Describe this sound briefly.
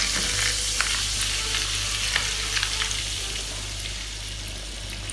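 Coca-Cola fizzing up out of an opened can as Mentos set off the foaming.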